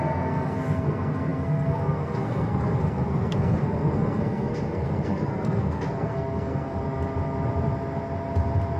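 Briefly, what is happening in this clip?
Frankfurt tram in motion, heard from inside the car: a steady rumble of wheels on rail under the thin whine of the traction motors. The whine glides up in pitch.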